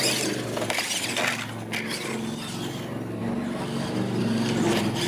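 Radio-controlled monster trucks racing on gravel: their electric motors and gears whine, stepping up and down in pitch as the throttle changes, over the crunch of tyres on gravel, with a sharp knock about two seconds in.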